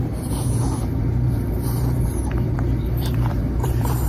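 A hand stroking and rubbing a puppy's fur, a soft scratchy rubbing with a few faint ticks, over a steady low hum.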